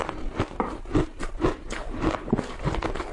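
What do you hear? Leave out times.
Crushed ice being chewed close to a clip-on microphone.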